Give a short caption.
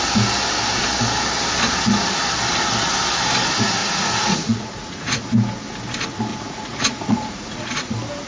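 Leeds-built steam traction engine running: a steady hiss of steam with regular knocks from its motion.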